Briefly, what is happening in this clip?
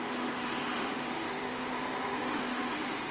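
Small chaff cutter running steadily, chopping fresh green grass fed through its chute: a constant mechanical hum with several held tones over a rough cutting noise.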